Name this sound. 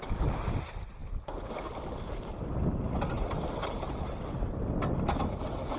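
water splashing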